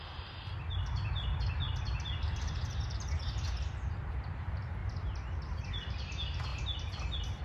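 A songbird singing two runs of short, quickly repeated chirps, one starting about half a second in and another near the end, over a steady low rumble.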